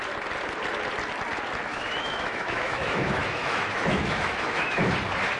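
Studio audience applauding steadily, a dense clapping that carries on throughout.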